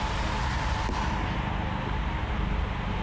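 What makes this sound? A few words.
motorcycle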